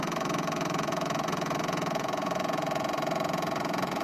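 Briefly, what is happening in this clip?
Truck-mounted hydraulic soil corer and its engine-driven hydraulic power pack working loudly under load as the core tube is driven into the soil.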